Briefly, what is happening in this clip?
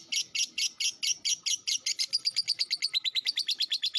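Lovebird ngekek: a long, unbroken trill of rapid, evenly repeated chattering notes.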